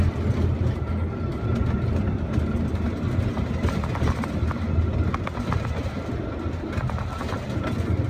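A small passenger train running along its track, heard from inside the carriage: a steady low rumble with scattered clicks and clatter. A thin steady whine comes in about a second in and fades near the end.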